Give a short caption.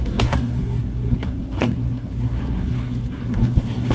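Handling noise from a phone held close against hair: scattered light clicks and soft rustles over a low steady hum.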